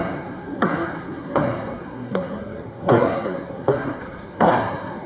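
Pipe band drum beating a steady count, about one stroke every three-quarters of a second, each stroke ringing out before the next.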